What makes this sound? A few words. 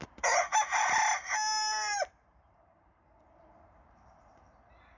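rooster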